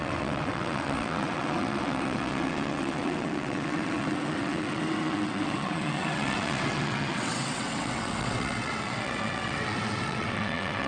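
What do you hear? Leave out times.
Diesel engines and tyres of MAN fire engines driving past on an emergency run.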